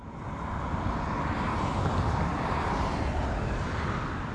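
Steady outdoor rushing noise with a low rumble, fading in at the start and swelling gently in the middle.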